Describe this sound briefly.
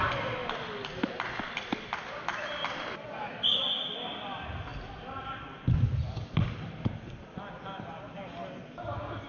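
Echoing sound of an indoor soccer game: players' shouts and voices.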